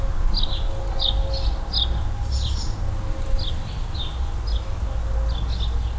hoscheid, barn yard, swallows
At a barn yard in the centre of the village. Swallows flying under the roof of the shed. Mellow wind. Recorded in the early afternoon in spring time.
Hoscheid, Scheune, Schwalben
In einer Scheune im Ortszentrum. Schwalben fliegen unter das Dach der Hütte. Sanfter Wind. Aufgenommen am frühen Nachmittag im Frühling.
Hoscheid, basse-cour, hirondelles
Dans une basse-cour au centre du village. Des hirondelles volent sous le toit de l’étable. Un vent doux. Enregistré au printemps, en début d’après-midi.
Projekt - Klangraum Our - topographic field recordings, sound art objects and social ambiences
2 June 2011, 16:40